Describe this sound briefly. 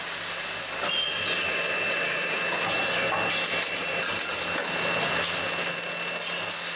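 Potting press and seeding line machinery running steadily, with a constant low hum and a thin high whine.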